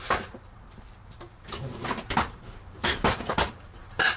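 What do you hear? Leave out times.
Objects being handled and moved about: a run of clunks and knocks with a few short scraping slides, over a low steady hum.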